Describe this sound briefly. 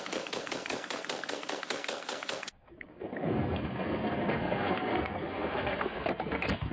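AA-12 fully automatic 12-gauge shotgun firing, still dripping from ten minutes submerged in water and cycling without a stoppage.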